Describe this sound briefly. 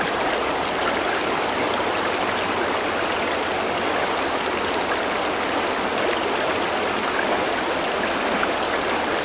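Pyrenean mountain river (gave) flowing steadily over a stony bed, a continuous rushing of water.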